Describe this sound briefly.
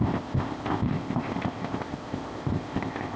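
Horse's hooves thudding and scuffing in loose sand as it steps sideways under a rider, an irregular run of soft thuds.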